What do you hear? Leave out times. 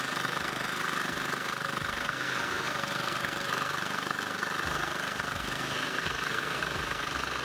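Portable petrol generator engine running steadily, with an uneven low chugging.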